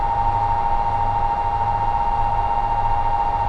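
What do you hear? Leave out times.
Three MPT-7210A MPPT solar charge controllers running under load.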